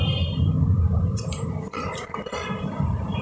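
Cardboard safety matchboxes being handled and pushed together: faint scraping and a few soft taps over a steady low hum.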